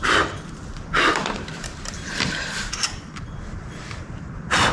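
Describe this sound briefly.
Cordless drill running steadily with a spot-weld drill bit, cutting out the tack weld on the bolt that holds the exhaust baffle.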